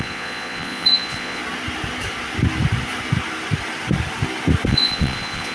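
Oberhof Atembrise NL-42 pedestal fan running with a steady rush of air, while its touch control panel gives a short high beep twice, about a second in and again about five seconds in. Irregular dull low knocks and bumps, the loudest sounds here, fall between the beeps.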